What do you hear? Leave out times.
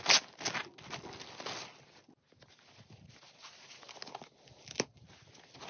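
Packing tape on a cardboard box being slit and torn open.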